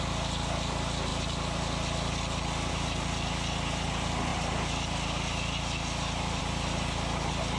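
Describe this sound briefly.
Troy-Bilt pressure washer's Honda petrol engine running steadily.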